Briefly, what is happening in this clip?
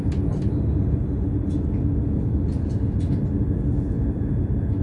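A BLS RABe 515 electric double-deck multiple unit running at speed, heard from the driver's cab: a steady low rumble of wheels on rail under a steady hum, with a few faint clicks.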